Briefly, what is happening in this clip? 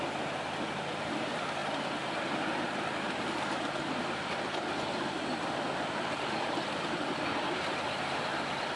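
Ride-on miniature railway train running along its track, heard from a passenger car: a steady rolling noise of small wheels on rail.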